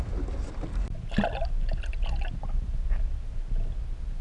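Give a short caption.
Wind rumbling on the microphone over water slapping at an aluminum fishing boat's hull.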